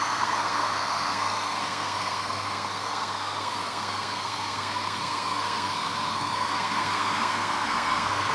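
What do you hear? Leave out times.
Handheld hairdryer blowing steadily while a French bulldog puppy barks at it.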